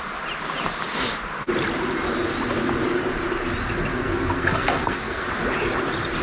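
Small birds chirping here and there over a steady rushing outdoor background, which gets louder about one and a half seconds in.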